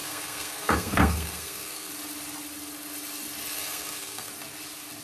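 Water hitting hot oil and browned onions in a steel kadai, sizzling and slowly easing off as it boils away. A spatula knocks twice against the pan about a second in.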